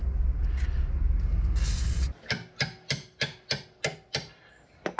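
Aerosol lubricant hissing in short bursts from a straw nozzle, then a hand tool worked against a car's wheel hub in quick scraping strokes, about four a second, with a last few strokes near the end.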